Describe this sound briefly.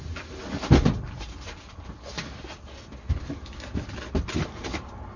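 Cardboard boxes of old books being rummaged through and shifted.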